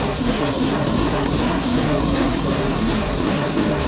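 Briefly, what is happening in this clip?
Honda GCV200 single-cylinder four-stroke mower engine running.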